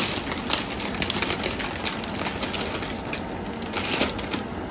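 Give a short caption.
Clear plastic bag crinkling in irregular bursts as a hand reaches in and takes out strawberries.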